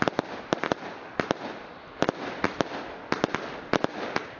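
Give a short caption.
Consumer fireworks battery (cake) firing a long sequence of shots.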